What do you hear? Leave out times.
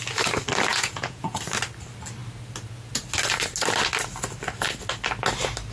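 Plastic packaging bag being pulled at, torn open and handled.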